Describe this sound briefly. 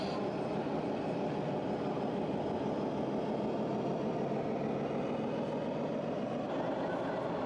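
Sound module of a radio-controlled Scania truck model playing a steady, even engine rumble as the truck drives slowly, over the noise of an exhibition hall.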